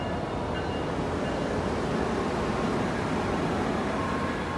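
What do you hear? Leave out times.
A passenger train led by a Siemens Charger diesel locomotive rolls slowly past at close range.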